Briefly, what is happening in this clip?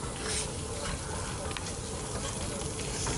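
C11 steam locomotive standing in steam and hissing.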